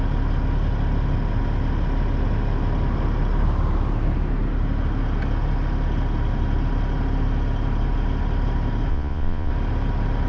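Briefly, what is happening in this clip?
Peterbilt 379 car-carrier truck's diesel engine running at a steady idle while the trailer's hydraulic decks are repositioned.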